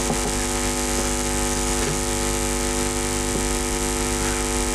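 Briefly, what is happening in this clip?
Steady electrical hum, several tones held constant, with a dozen or so faint, scattered clicks and knocks.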